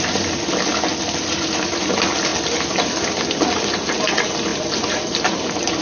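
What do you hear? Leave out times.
Pork chops braising in sauce in a frying pan, the sauce simmering with a steady bubbling hiss while a wooden spatula stirs and turns the meat.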